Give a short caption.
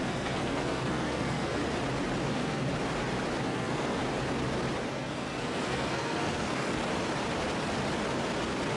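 Storm runoff rushing fast along a storm sewer's tiled channel inside a concrete flow-dividing chamber.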